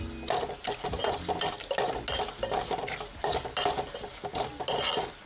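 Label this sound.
spoon stirring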